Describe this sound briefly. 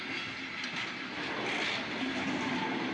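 A train passing close by at a level crossing.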